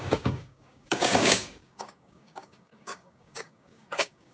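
A plastic foot spa tub sliding and scraping across a stone countertop, the loudest scrape about half a second in, followed by a run of light clicks about two a second.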